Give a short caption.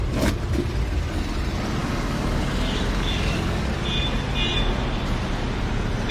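Steady low rumble of city street traffic.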